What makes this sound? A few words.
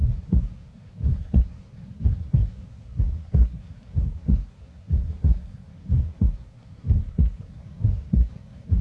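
heartbeat-like pulse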